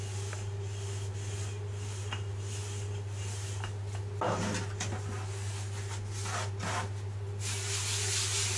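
Hands and a wooden rolling pin working soft bread dough on a floured worktop: soft rubbing and brushing, with one sharp knock about halfway through and a louder scraping rub near the end. A steady low hum runs underneath.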